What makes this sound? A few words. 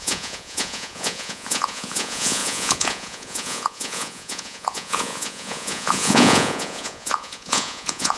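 footsteps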